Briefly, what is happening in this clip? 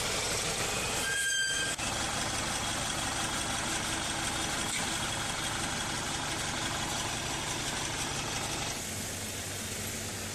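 Flatbed tow truck's diesel engine running steadily as the truck pulls up and stops.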